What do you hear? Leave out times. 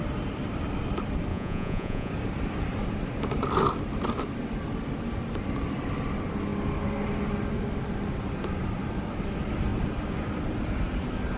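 Forest sound from the nest camera, speeded up with the time-lapse: a dense, very high-pitched squeaky chatter of small birds calling around the black stork's nest.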